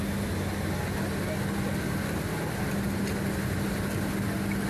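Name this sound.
engine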